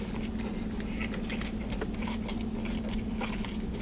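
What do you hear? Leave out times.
Close-miked mouth sounds of a man biting into and chewing a soft Italian sub: irregular wet clicks and smacks, over a steady low hum.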